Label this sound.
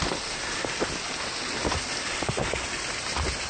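footsteps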